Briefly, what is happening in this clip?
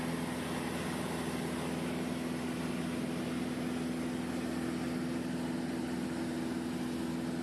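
Mooney single-engine piston airplane's engine and propeller droning steadily in cruise, heard inside the cabin.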